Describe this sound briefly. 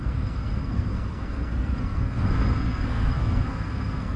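Steady wind noise on the microphone.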